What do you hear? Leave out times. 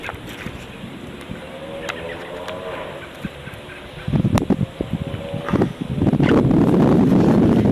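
Sandpaper being handled, folded and pressed into the clamp of an electric finishing sander close to the microphone: crinkling, rustling paper and handling knocks.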